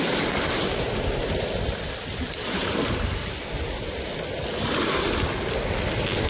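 Sea waves washing on the shore, swelling twice, with wind on the microphone and a few brief sharp clicks.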